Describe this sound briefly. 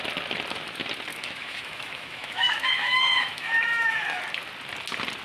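Steady rain pattering on surfaces.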